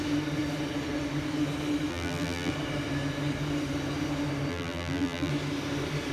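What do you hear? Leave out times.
C and VL class diesel-electric freight locomotives running with a steady, even engine drone.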